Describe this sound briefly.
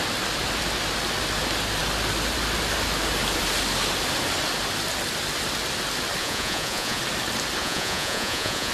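Heavy rain pouring down in a steady, loud hiss.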